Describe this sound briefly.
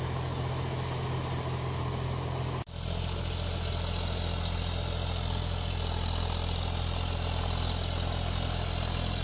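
John Deere 5050D tractor's three-cylinder diesel engine running steadily while driving a rotavator through deep mud.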